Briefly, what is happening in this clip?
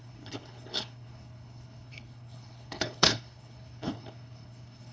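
A few short clicks and scrapes from embroidery scissors snipping crochet yarn and being set down on the table.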